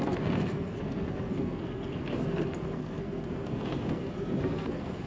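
Rumbling road and wind noise from riding in the open bed of a pickup truck on a dirt road, with scattered small ticks and rattles.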